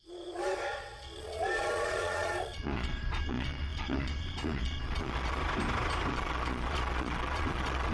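Steam train whistle blown twice, then rhythmic chuffing, about two to three puffs a second, with a steady steam hiss that takes over from about two and a half seconds in.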